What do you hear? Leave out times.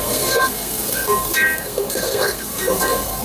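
Metal spoon stirring food in a frying pan, with repeated clinks and scrapes that set the metal ringing briefly, over a steady sizzle of frying.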